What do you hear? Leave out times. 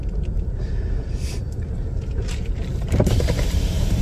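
Empty coal train's cars rolling past a grade crossing, a steady low rumble heard from inside a car.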